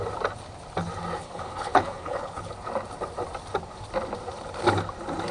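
Gill net being hauled out of the water over the side of a wooden boat, with scattered knocks and handling noise, the loudest knock about five seconds in.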